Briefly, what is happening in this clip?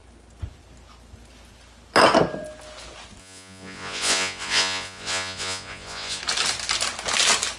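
Hands sprinkling shredded lettuce from a bowl onto tortillas, with scattered light taps and clicks of the bowl.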